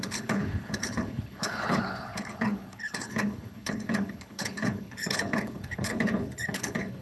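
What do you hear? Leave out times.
Hand-cranked geared cable winch on a river ferry being turned, its gears clicking and rattling in a quick, continuous stream.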